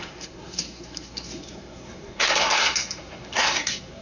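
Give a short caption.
Plastic snack bag of tortilla strips crinkling while crisp strips rustle as they are pulled out and dropped onto a bowl of soup.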